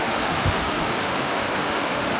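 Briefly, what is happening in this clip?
River water rushing steadily over shallow rapids.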